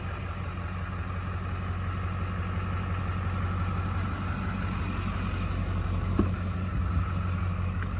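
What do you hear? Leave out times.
Duramax 6.6 L V8 diesel idling shortly after a cold start, with no typewriter tick, the tick quieted by Mobil 1 Turbo Diesel Truck 5W-40 oil.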